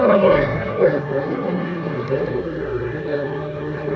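CAC Boomerang fighter flying past with its distinctive whistle from the gun ports, a loud pitched whistle that slides steadily down in pitch as the aircraft passes, over the drone of its Pratt & Whitney R-1830 Twin Wasp radial engine.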